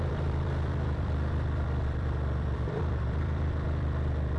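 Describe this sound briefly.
Yamaha TRX850 parallel-twin engine pulling at road speed, heard onboard under steady wind rush.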